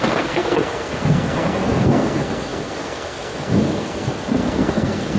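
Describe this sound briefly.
Heavy thunderstorm: steady heavy rain with thunder.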